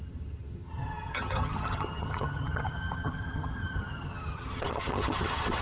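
Hydrogen peroxide foam erupting from a tall straight-sided tube: scattered crackling, then a sharp crack and a sudden hiss near the end as the foam jets out of the top. A faint tone slowly rising and falling in pitch runs underneath.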